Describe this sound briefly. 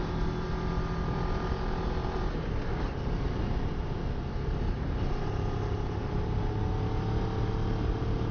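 Kawasaki Ninja 400's parallel-twin engine under way on a climbing road, its note rising and falling with the throttle and changing pitch several times, over steady wind rush on the microphone.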